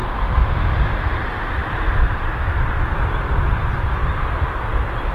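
Wind buffeting the microphone outdoors: a gusty low rumble over a steady hiss.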